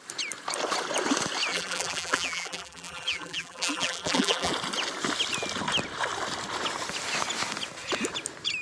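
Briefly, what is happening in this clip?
A spinning reel being cranked while a hooked Arctic char is played.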